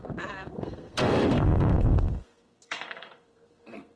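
A loud explosion boom, about a second long, that cuts off abruptly; a shorter, fainter burst follows.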